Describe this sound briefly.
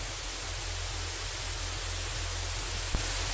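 Steady, loud hiss with a low electrical hum.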